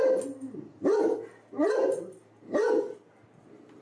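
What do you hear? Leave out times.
Large dog barking repeatedly.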